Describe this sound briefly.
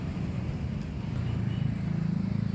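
Road traffic passing close by: vehicles go by one after another.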